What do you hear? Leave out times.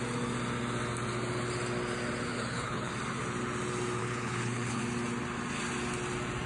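Lawn mower engine running steadily while mowing a leaf-covered lawn, a constant low hum with overtones that fade in and out.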